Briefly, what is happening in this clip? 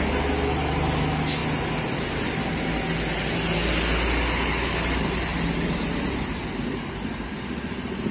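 Diesel engines of old Mercedes-Benz NG-series trucks running and pulling away in road traffic.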